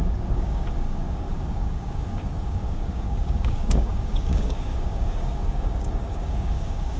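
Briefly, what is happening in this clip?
Car cabin noise while driving: steady low road and engine rumble.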